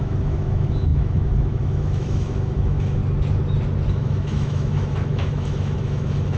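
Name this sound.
machine hum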